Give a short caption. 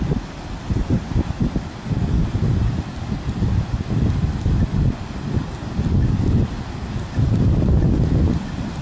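Muddy floodwater rushing over rocks in a steady roar.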